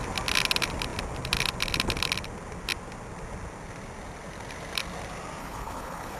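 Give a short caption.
Bicycle riding noise picked up by a handlebar-mounted camera: wind rushing on the microphone and the mount rattling over the road surface.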